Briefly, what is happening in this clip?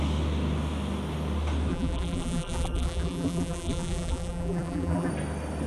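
A passenger train rolling slowly past close by: a WAP-7 electric locomotive.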